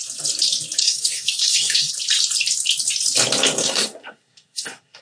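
Kitchen tap running as a persimmon is rinsed under it. The water is heavier for a moment and then stops about four seconds in.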